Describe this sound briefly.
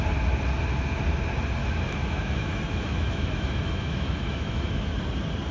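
Thomson–East Coast Line CT251 metro train pulling into an underground station behind platform screen doors.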